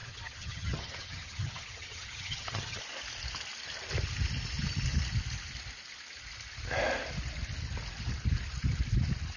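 A small creek trickling over rocks, under an uneven low rumble that is loudest about four and a half seconds in.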